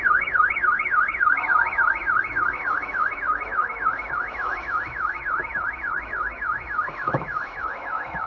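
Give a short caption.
Car alarm siren sounding with a fast, repeating warble that starts abruptly. A few sharp cracks stand out over it.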